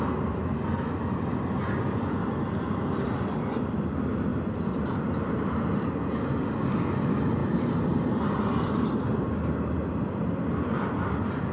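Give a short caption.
Double-stack intermodal container cars of a freight train rolling past: a steady rumble of steel wheels on rail with scattered irregular clanks and clicks.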